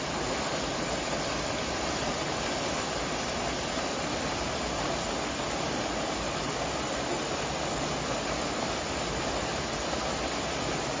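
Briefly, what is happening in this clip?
Waterfall and mountain stream rushing steadily, with a constant high hiss above the water noise.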